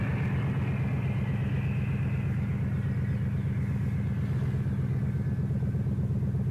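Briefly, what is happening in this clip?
PzH2000 self-propelled howitzer's V8 diesel engine idling steadily.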